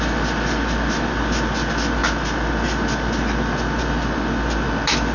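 Pump bottle of Urban Decay makeup setting spray spritzing in quick short puffs of hissing mist, about three a second, with one sharper click about five seconds in.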